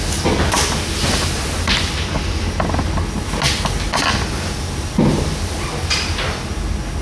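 Sheets of paper being handled and leafed through, giving a handful of short crisp rustles and light knocks at uneven intervals, over a steady low room hum.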